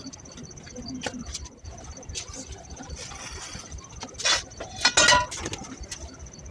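A thin hand tool scraping and ticking against a plastered wall while a design is marked out. It makes faint short scrapes and clicks, with the loudest scrape about four and a half seconds in, over a steady faint high whine.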